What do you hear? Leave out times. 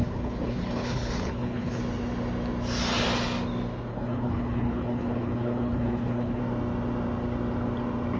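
Sea lion breathing out hard through its nostrils at the surface.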